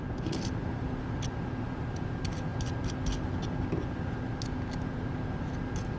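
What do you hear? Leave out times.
Small steel hex nuts and a nut driver clicking and clinking against Thonkiconn jack threads and the metal front panel as the nuts are fitted and turned down by hand. The clicks come irregularly, over a steady faint hum.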